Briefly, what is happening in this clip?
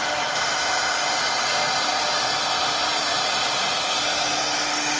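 CNC wood router's spindle running as it carves a wooden panel: a steady high whine over a dense rushing noise.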